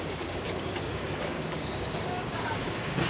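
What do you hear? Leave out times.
Amtrak Cascades Talgo passenger train rolling past: wheels clicking over the rail joints, with a few short high-pitched squeals, over a steady low hum that grows gradually louder as the locomotive at the rear end approaches.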